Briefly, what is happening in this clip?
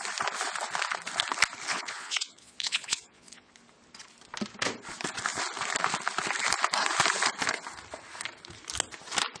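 A padded paper mailing envelope being torn open and crinkled.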